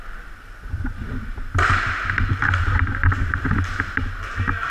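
Sharp clacks of hockey sticks striking a puck and the rink floor during play, about eight of them from about two seconds in, over a low rumble and a steady hum.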